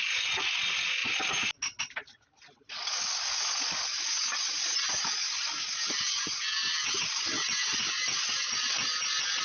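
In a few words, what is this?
stone cutter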